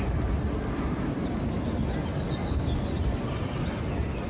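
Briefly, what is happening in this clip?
Outdoor walking ambience: indistinct voices of passers-by over a steady low rumble.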